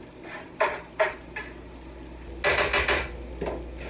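Dishes and a utensil clinking as fried rice is plated: two sharp clinks about a second in, then a short clatter of plate and pan near three seconds.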